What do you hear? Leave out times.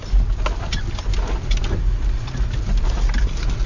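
Car cabin noise while driving over rough lake ice: a steady low rumble from engine and tyres, with scattered knocks and rattles as the car jolts over the ice hummocks.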